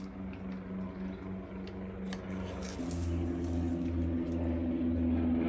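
Steady hum of a running motor, which shifts to a different pitch about two and a half seconds in and grows louder toward the end.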